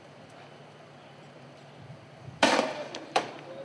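Two sharp bangs about three-quarters of a second apart, the first louder and ringing on briefly, over a low steady background rumble.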